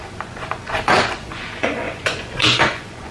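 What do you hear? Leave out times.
Scattered small clicks and taps of a screwdriver and tweezers on the plastic bottom cover of a Lenovo ThinkPad X250 as a stubborn cover screw is worked loose.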